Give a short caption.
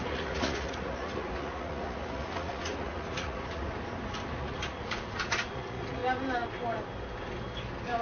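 Steady rumble and rattle of a moving Amtrak passenger car heard from inside, with frequent knocks and clunks, under background passenger chatter.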